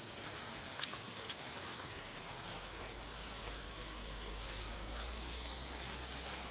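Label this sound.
insects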